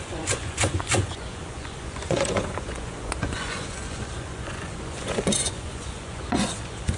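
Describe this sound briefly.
Kitchen knife chopping green onions on a wooden cutting board.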